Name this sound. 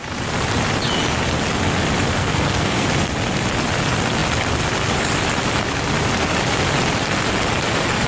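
rain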